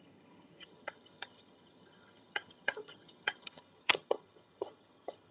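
A wooden spoon knocking and scraping against a plastic mixing bowl while folding melted chocolate and cocoa into a whipped egg-and-sugar mixture: short, sharp, irregular taps, the loudest about two-thirds of the way through.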